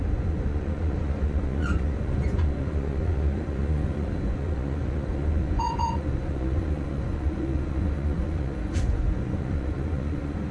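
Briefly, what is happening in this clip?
Steady low rumble of a moving locomotive, heard from inside its cab: wheels running on the rails and the traction equipment. A few brief clicks and a short beep stand out now and then.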